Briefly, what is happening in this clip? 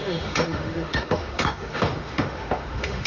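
Heavy butcher's cleaver chopping through beef onto a wooden chopping block.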